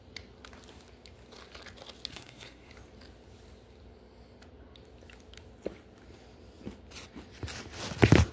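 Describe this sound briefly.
Someone crunching and chewing crisp vanilla Dunkaroos cookies, in scattered small crunches.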